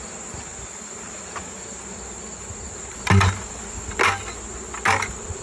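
Three sharp knocks about a second apart, the first the loudest, as a plastic bucket of shaken-off honeybees is rapped against the hive box to dump the bees back in, over the buzzing of the bees.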